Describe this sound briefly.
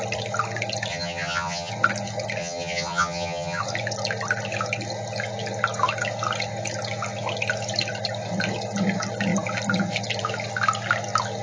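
Aquarium water trickling and dripping, a continuous irregular patter of small splashes over a low steady hum.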